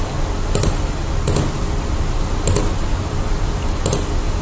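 Computer mouse clicking, four or five single clicks about a second apart, as letters are picked one by one on a phone's on-screen keyboard shown in a remote-desktop window.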